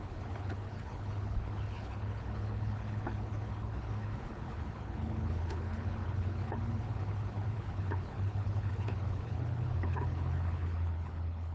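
A low steady hum that shifts slightly in pitch, with four or five sharp knocks of wooden pieces as logs of a log chair are handled.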